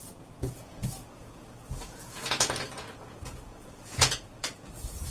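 Scattered light knocks and clicks of scissors and cut sequined velvet being handled and set down on a wooden tabletop, with a brief fabric rustle in the middle; the sharpest knock comes a little past four seconds in.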